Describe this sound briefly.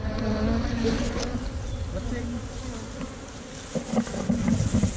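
Honey bees buzzing around the microphone as comb is pulled from their nest in a tree hollow.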